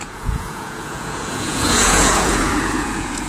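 A car passing close by on an asphalt road: its tyre and engine noise swell to a peak about two seconds in, then fade as it drives away.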